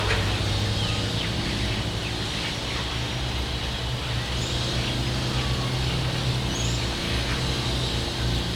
黃厝, Lieyu Township - Birds singing
Birds singing, Small village
Zoom H2n MS +XY